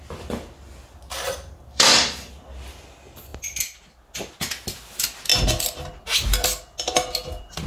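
Metal clinks and knocks of hand tools and bike parts, with one sharp clack about two seconds in. In the second half, a socket wrench works on the rear sprocket bolts of a motorcycle wheel in a run of frequent clicks and knocks.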